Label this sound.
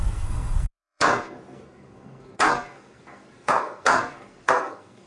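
clapping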